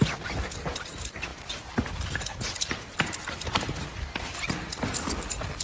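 A small dog's claws clicking quickly and unevenly on a hard tiled floor as it runs.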